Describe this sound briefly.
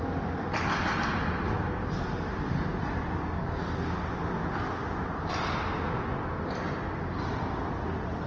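Ice hockey play on an indoor rink: skates scraping and carving the ice and sticks clacking, over a steady low hum.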